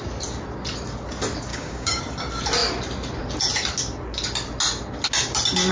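Scattered light clinks and taps of plates, bowls and cutlery during a meal at a dinner table, some with a brief ringing tone.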